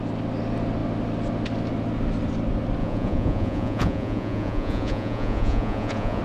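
A steady mechanical hum, with one sharp slam about four seconds in as the pickup truck's door shuts, and a couple of lighter clicks after it.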